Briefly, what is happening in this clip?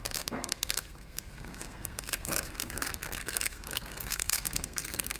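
Thin nail transfer foil crinkling as fingers handle it and press it onto a fingernail.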